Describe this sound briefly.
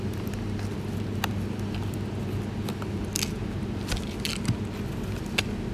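Scattered sharp clicks and taps of hard plastic parts of a small RC helicopter being handled (canopy, frame, rotor blade grip), over a steady low hum.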